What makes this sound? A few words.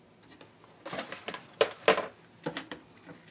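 plastic plates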